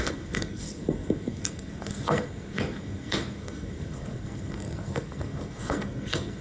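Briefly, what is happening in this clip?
Tarot deck being shuffled by hand: a long, irregular run of soft card snaps and slides.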